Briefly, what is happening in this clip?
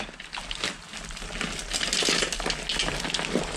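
Rubble of broken brick, tile and wood crunching and clattering under shifting feet while a long plank is dragged and lifted against a concrete wall.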